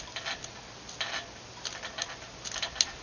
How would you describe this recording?
Leave the cabin on a bitterly cold 5am in the San Juan Islands (Washington). Walk toward the dock, stopping at a loose metal sign. Surprise a sleeping blue heron. Step on a loose board. End on the dock to the gamelan chorus of sailboat riggings in the wind.